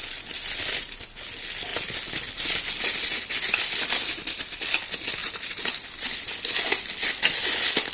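Bubble wrap crinkling and crackling continuously as it is handled and pulled open by hand around plastic wheel center caps.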